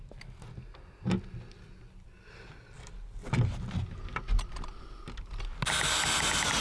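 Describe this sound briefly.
Cordless drill-driver driving screws through a hinge into wood.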